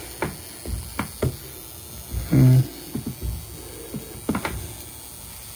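A USB NFC reader gives one short high beep near the end as it reads the chip implanted in a hand, the sign that the chip still works after the high-voltage test. Before it come light handling clicks and knocks and a brief low murmur of a man's voice.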